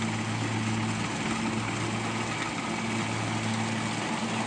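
Kubota DC-70 rice combine harvester running while it cuts standing rice, its diesel engine giving a steady, even drone.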